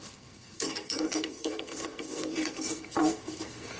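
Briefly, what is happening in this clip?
Metal clinking and clattering of steel parts knocked together while the steel plate, vise and drill-press fittings are handled and adjusted.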